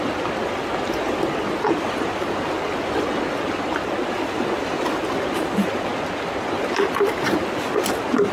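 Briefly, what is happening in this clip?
Steady hiss of flowing river water.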